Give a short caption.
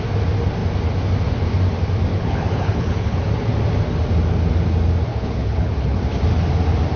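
Cabin noise inside a Nova Bus LFS hybrid-electric city bus under way: a steady low rumble of drivetrain and road noise, with a faint wavering whine above it.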